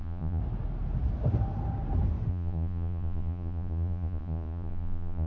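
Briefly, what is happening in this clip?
Steady low road and engine rumble inside a car cruising at highway speed, tyres droning on the pavement.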